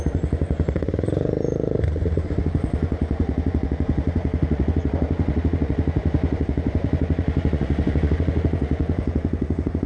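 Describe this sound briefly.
Sport motorcycle engine running while ridden. The revs rise and fall with the throttle.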